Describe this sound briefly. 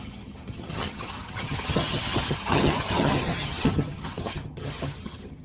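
Delivery packaging being handled and opened: an insulated carrier bag and a styrofoam cooler box with ice packs.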